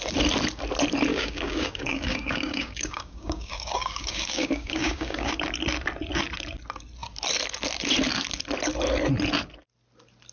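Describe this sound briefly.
Close-miked chewing and crunching of crispy grilled beef large intestines (daechang), one bite after another.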